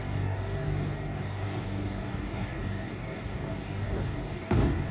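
Bowling ball rolling down a wooden lane, a steady low rumble, ending in one sharp, loud impact at the far end about four and a half seconds in.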